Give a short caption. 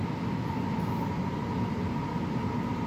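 Onboard ride noise of a 2006 AnsaldoBreda P2550 light rail car running at steady speed: a constant rumble of wheels on rail, with a steady high whine on top.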